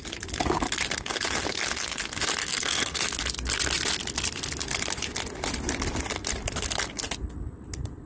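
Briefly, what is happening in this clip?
Biscuit packaging being torn open and crinkled by hand.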